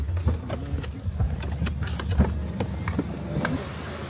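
Car engine running with a low rumble while people climb out of it, with scattered clicks and knocks from the car and their steps. The rumble fades about halfway through.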